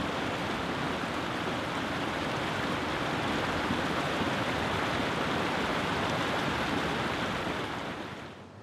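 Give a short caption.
Flowing water.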